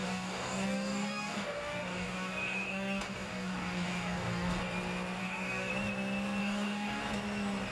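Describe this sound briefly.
Porsche 911 GT3 Cup race car's flat-six engine heard from inside the cockpit at full racing pace.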